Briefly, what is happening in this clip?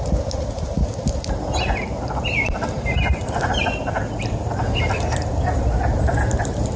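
A chorus of frogs calling from a pond: many short, high, creaky calls that overlap and repeat. Footsteps crunch on dry leaves and grass underneath.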